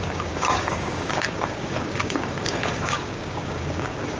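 Fuchka (pani puri) stuffed with green chilies being bitten and chewed, a few short crunches about a second apart.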